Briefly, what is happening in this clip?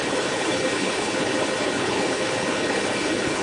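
Steady whine and air rush of an aircraft gas turbine running on the ground, with several thin high tones over a broad hiss.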